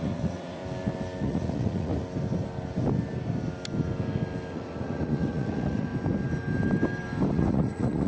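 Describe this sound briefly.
Engine of a 1/3-scale radio-controlled Fokker Dr.I triplane model droning steadily in flight.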